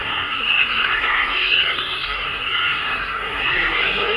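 1/5-scale radio-controlled racing motorcycles on the track: a faint motor whine that rises in pitch as the bikes accelerate, about a second in and again near the end.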